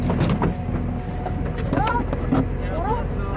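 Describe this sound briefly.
Goats crammed inside a car bleating: a string of short, high calls, several hooking upward in pitch, over a steady low engine hum.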